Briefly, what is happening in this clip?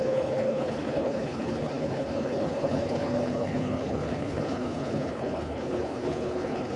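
Volvo B5TL double-decker bus on the move, heard from inside on the upper deck: the Volvo D5K-240 four-cylinder diesel and Voith Diwa automatic gearbox drone steadily, with whining tones that slowly shift in pitch and scattered light clicks and rattles from the body.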